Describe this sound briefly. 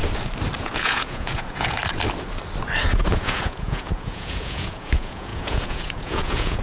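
Loud, irregular rustling and scraping of clothing rubbing against a body-worn camera's microphone, with bursts of low rumble as the wearer moves.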